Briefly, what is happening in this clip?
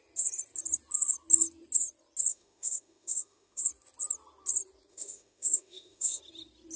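Nestling birds begging.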